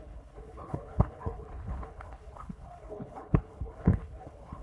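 Open-air vegetable market: a low murmur of distant voices with a faint steady hum, broken by four dull low thumps, the loudest about a second in and about three and a half seconds in.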